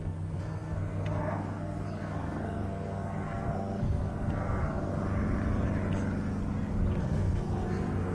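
Steady engine drone, a low hum of several even tones that slowly grows louder.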